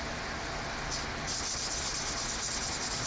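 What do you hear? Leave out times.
Fast back-and-forth scrubbing with an abrasive on the contact surface of a 1976 Chevy Blazer's horn button, cleaning the switch contacts. It comes in three bouts.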